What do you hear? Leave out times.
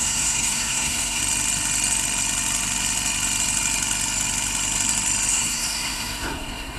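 Clicks and knocks of brass hose fittings being handled.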